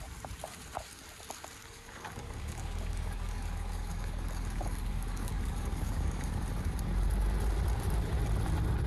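A car driving slowly across a stubble field: a steady low rumble of engine and tyres over rough ground that builds from about two and a half seconds in and grows louder toward the end, after a few clicks and knocks near the start.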